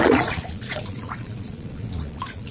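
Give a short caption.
Shallow water trickling and splashing softly as people wade through a flooded rice field.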